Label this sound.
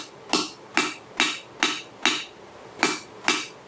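hammer on anvil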